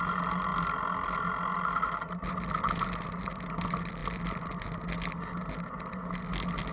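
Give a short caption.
Steady riding noise from a camera on a moving bicycle: wind and tyre noise over a steady low hum, louder in two long stretches.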